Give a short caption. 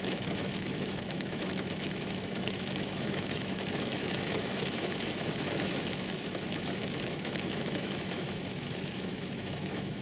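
Steady rain falling, with a constant low hum underneath.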